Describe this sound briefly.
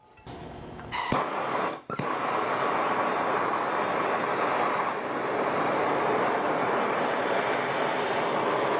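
MAPP gas hand torch burning with a steady hissing flame while it heats an aluminum tube joint for brazing.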